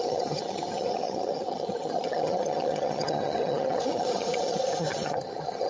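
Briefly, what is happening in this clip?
Scuba diver breathing through a regulator, heard underwater.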